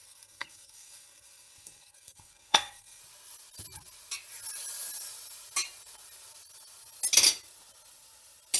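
Veal shanks sizzling softly in a stainless steel pot while the white wine they were just deglazed with cooks off. A fork is pushed against the meat and the pot, and there are sharp metal clinks about two seconds in and twice near the end as the fork is set down on a plate.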